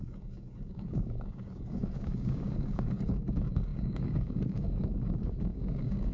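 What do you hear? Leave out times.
Mountain bike rolling over rough trail, with the tyres and frame rattling in a run of irregular knocks over a steady rumble of wind on the microphone.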